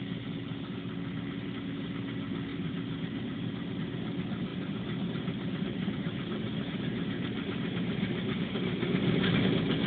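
Zetor 7341 Super Turbo tractor's diesel engine running steadily in the distance, faint and slowly growing louder as the tractor comes closer.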